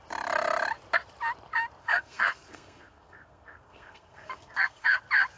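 Turkey yelping: a short rattling burst about half a second in, then a run of sharp yelps that grow louder, and near the end a louder, faster string of yelps at about four a second.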